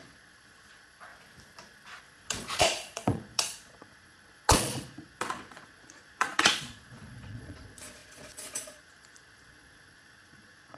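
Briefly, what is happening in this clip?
Kitchen handling noises: irregular clicks, knocks and short rustles of items being picked up and set down.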